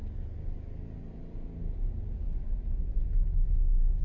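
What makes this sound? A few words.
car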